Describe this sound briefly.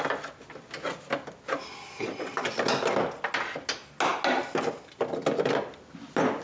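Hand ratchet and socket clicking on a harness mounting bolt, with irregular metallic clinks and clanks of tools and hardware being handled.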